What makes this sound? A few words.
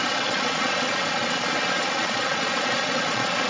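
waterfall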